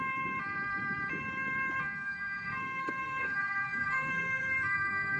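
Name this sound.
ambulance siren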